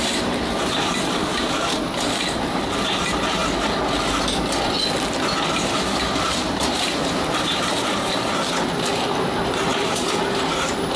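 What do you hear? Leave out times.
Automatic walnut-cake wrapping machine running: a steady clatter of small clicks and knocks from its turntable and paper-wrapping mechanism.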